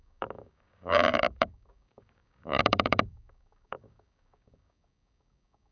workum, het zool: marina - the city, the country & me: marina, sailboat, belaying pin
wooden belaying pin of a sailboat, contact mic recording
the city, the country & me: august 2, 2012